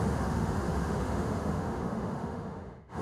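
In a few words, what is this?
balloon burner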